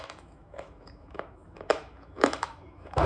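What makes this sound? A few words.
chewing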